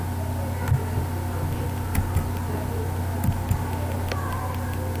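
A few scattered computer keyboard keystrokes, about five soft clicks, over a steady low electrical hum.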